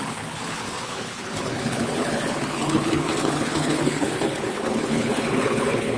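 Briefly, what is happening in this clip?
N gauge model train running on the layout's track.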